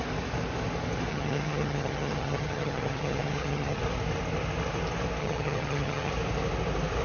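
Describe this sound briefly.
Classic muscle car and hot rod engines running at low speed as the cars roll slowly past one after another, a steady exhaust note with no revving.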